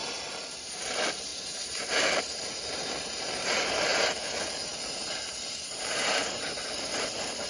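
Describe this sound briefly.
Brazing torch flame hissing steadily on a copper refrigerant joint while a new service valve is brazed in.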